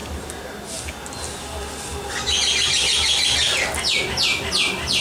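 A small bird chirping: a quick run of high chirps past the middle, then four short calls that each fall in pitch.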